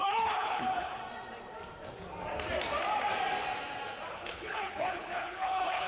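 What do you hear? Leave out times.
Echoing sports-hall sound of an indoor ultimate frisbee game: players shouting on court over footfalls and shoe squeaks on the wooden floor.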